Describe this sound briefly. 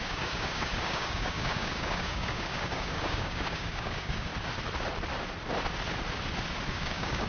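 Heavy wind rush on the microphone of a camera riding on a 1999 Yamaha YZF-R6 motorcycle at road speed, with the bike running underneath.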